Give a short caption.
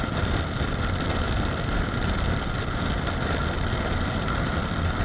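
Honda CRF250 Rally's single-cylinder engine running at steady highway speed under heavy wind rush on the microphone.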